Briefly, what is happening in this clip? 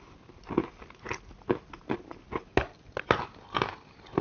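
Wet chalk being bitten and chewed.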